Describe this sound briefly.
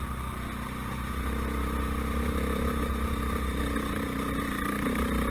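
Dirt bike engine running as the bike rides a gravel track.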